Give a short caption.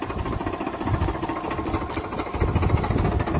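Engine of a 2005 Ford F-150 pickup running as the truck pulls slowly forward.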